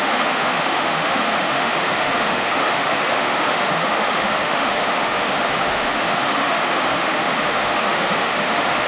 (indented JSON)
{
  "title": "達仁鄉大竹溪, Tuban, Daren Township - In the river bed",
  "date": "2018-04-13 15:07:00",
  "description": "In the river bed, traffic sound, Bird call, Stream sound\nZoom H2n MS+XY",
  "latitude": "22.45",
  "longitude": "120.88",
  "altitude": "134",
  "timezone": "Asia/Taipei"
}